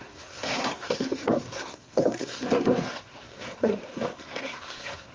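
Rough sandstone blocks being handled and sorted, with irregular knocks and scrapes of stone against stone. The sharpest knock comes just under one and a half seconds in.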